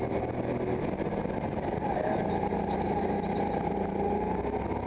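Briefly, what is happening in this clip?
Go-kart engine heard onboard, revving up and dropping off over and over as the kart laps the track, its pitch rising and falling with speed over a steady rumble.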